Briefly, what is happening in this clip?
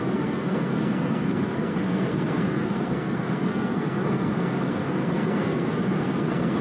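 Steady road noise inside a Mercedes-Benz cruising at freeway speed: a constant low rumble of tyres and engine, with no sudden sounds.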